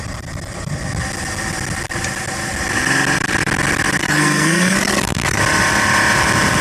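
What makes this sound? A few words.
outboard motor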